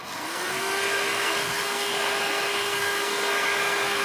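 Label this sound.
hair dryer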